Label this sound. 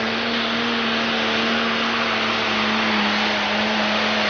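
tractor engine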